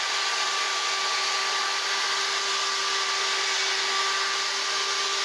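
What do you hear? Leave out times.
Electric chainsaw running steadily at full speed, cutting hash-mark feather notches into a carved wooden owl.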